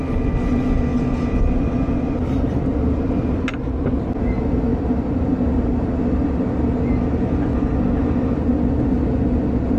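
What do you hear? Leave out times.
A steady machine hum with a few held tones, with a few light knocks of a knife on a wooden cutting board.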